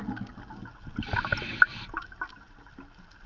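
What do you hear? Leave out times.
Scuba diver breathing through a regulator underwater.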